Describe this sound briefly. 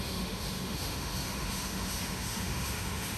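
Narrow-gauge Shay steam locomotive running slowly past with its coaches: a steady hiss of steam over a low rumble.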